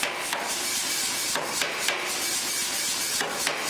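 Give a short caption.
Sahinler self-contained air power hammer running steadily.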